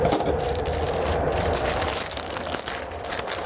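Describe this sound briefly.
Clear plastic packaging bag crinkling and crackling as it is handled and pulled open.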